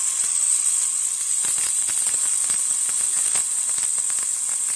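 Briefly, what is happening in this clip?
Several welding arcs of an automatic multi-torch welding machine burning at once: a steady, high-pitched hiss and whine with scattered faint crackles.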